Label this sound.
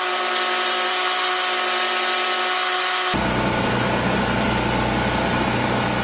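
belt grinder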